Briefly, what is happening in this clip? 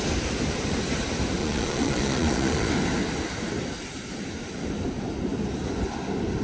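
Small ocean waves breaking and washing up a sandy beach, with wind buffeting the microphone in a loud low rumble.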